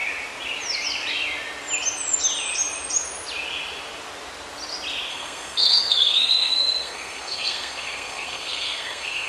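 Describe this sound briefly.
Songbirds singing and chirping.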